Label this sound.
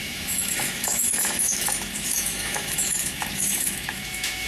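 jewellery pieces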